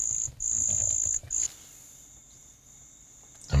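Crickets trilling: a high, steady trill that comes in long stretches with short breaks for the first second and a half, then carries on more faintly.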